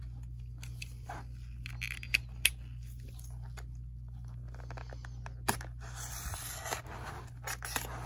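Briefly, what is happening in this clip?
Utility knife slicing through a clear plastic blister pack, with irregular crackling, scraping and clicks of the stiff plastic being cut and handled. A steady low hum runs underneath.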